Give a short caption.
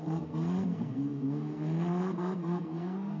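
Suzuki Swift racing car's engine revving hard on a dirt track, its pitch climbing and falling again and again as the driver accelerates and lifts.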